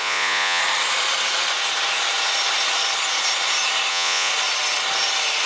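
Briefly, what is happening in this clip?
Angle grinder's abrasive disc grinding steadily against the steel tang of a leaf-spring cleaver, scuffing it rough so the handle glue will grip.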